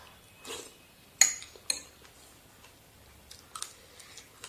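Metal spoon clinking against a glass bowl: a sharp clink with a short ring about one and a half seconds in, and a lighter one just after. Soft clicks and ticks of eating follow.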